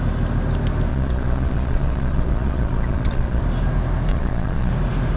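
Steady low drone of a Rhine cargo barge's diesel engine, an even, unchanging hum.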